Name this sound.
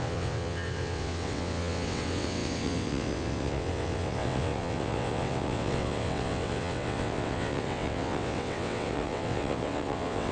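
freight train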